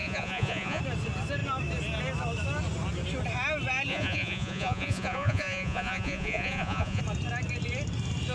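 People talking, several voices, over a steady low rumble of road traffic.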